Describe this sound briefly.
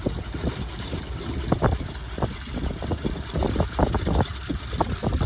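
A de Havilland Beaver floatplane's radial engine and propeller run at low power as the plane taxis on the water, over irregular low thumps of wind buffeting the microphone.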